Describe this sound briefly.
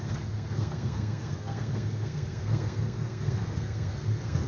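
Passenger speedboat's engines droning steadily at cruising speed, heard from inside the enclosed passenger cabin.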